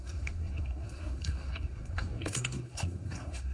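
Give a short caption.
Close chewing and biting of a grilled corn cob (elote) coated in crushed potato chips and Flamin' Hot Cheetos, with irregular crisp crunches.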